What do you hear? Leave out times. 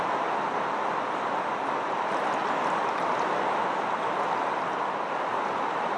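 A steady, even rushing noise with nothing standing out of it.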